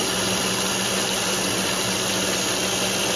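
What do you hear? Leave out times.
Small electric food chopper's motor running steadily, blending cherries, ginger and water into juice, with a constant low hum under the whirring of the blade.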